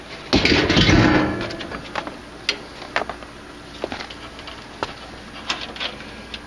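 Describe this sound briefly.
Hands feeding low-voltage wire into a gas furnace cabinet, with scattered clicks and taps against the metal.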